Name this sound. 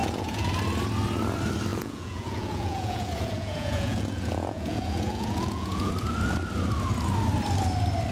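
siren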